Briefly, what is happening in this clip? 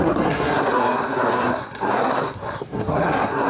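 Sailboat sheet winch and blocks working as a sheet is hauled in, a whirring, ratcheting run repeated in about three pulls, with wind on the microphone.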